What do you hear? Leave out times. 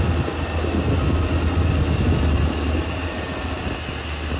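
Caterpillar D6R XL crawler bulldozer working.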